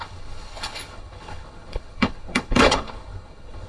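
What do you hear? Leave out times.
A wall-mounted flat-screen TV on a swing-out mount being pulled out from the wall by its handle: small clicks and knocks.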